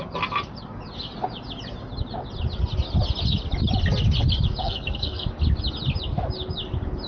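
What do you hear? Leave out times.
Chickens and chicks: a dense run of rapid, high chick peeps with the odd cluck, over several loud bursts of low rumble in the first two thirds, after which it all goes quieter.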